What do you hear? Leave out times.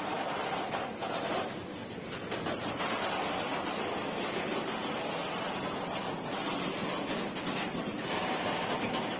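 Freight train's flat wagons rolling slowly past close by: a steady rumble of steel wheels on the rails, with faint irregular clicks.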